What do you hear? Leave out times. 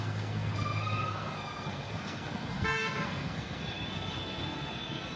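Busy city street traffic: motor vehicle engines running.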